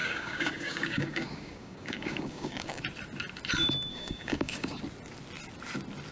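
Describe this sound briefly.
Steel parts of a Magnum Research Desert Eagle Mark XIX pistol clicking and scraping as the frame is pulled straight back off the slide and the parts are handled on a cloth-covered table.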